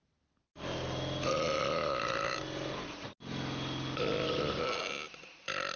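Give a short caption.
A run of loud burps from teenage boys: one short burp.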